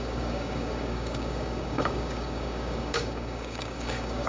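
Three light knocks and clicks of things bumped on a workbench as a soldering iron is picked up, over a steady low hum.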